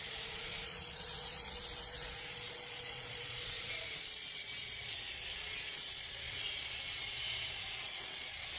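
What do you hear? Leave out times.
Handheld electric angle grinder running continuously while grinding at the cast cement along the edges of a fibreglass loster mould. Its high whine sags in pitch each time the disc bites into the material and rises again as it eases off, several times over.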